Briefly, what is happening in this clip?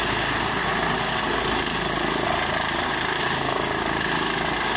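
Rescue helicopter running on the ground before take-off: a steady, high turbine whine over the rotor's noise.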